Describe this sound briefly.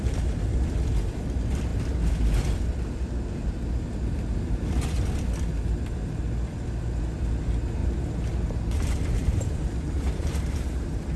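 Motorhome on the move.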